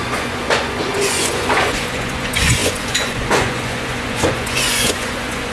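Workbench assembly sounds: irregular clinks and taps of small metal screws and parts being handled, with a few short hissing bursts, over a steady machine hum.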